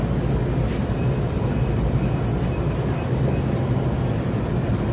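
Steady low mechanical hum from shop machinery, with faint high beeping about a second in. Near the end comes one sharp knock as the butcher's knife strikes the plastic cutting board.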